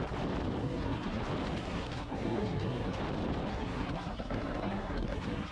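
Wind rushing over a helmet-mounted GoPro's microphone at speed on a dirt forest trail, mixed with the electric mountain bike's tyres rolling and frame rattling over the rough ground. It eases off near the end as the bike slows.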